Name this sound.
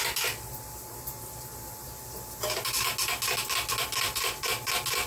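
spoon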